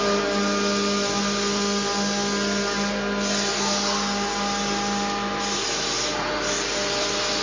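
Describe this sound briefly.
CNC router's 9 kW spindle running steadily, its bit cutting a curved profile into a wooden panel: a constant humming whine under a continuous hiss of wood being cut.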